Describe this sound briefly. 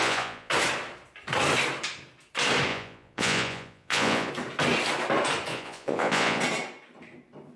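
A long metal bar striking and prying at a wooden ceiling being torn out.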